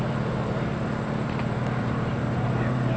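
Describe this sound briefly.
Pitts Special aerobatic biplane's piston engine and propeller droning steadily as it flies aerobatics overhead.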